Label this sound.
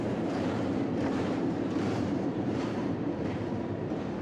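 freight train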